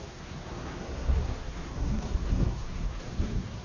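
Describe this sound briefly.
Steady rain falling.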